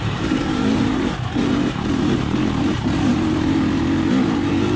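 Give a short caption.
KTM enduro dirt bike engine revving up and down as it is ridden up rocky singletrack, heard close up from the bike itself, with the pitch rising and falling with the throttle.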